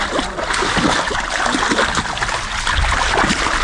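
Water splashing and trickling in a flooded rice paddy: a steady wash of water broken by many small, quick splashes.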